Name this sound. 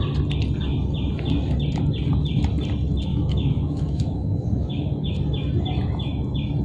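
bird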